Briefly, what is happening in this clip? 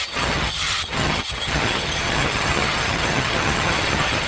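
Handheld electric angle grinder grinding the edge of a granite countertop slab, rounding it over. It gives a steady, high grinding whine with a few brief dips as the disc comes off the stone.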